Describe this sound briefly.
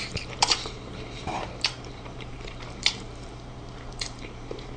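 Close-miked chewing and biting of instant noodles and chicken, with irregular wet clicks and crunches. A faint steady low hum runs underneath.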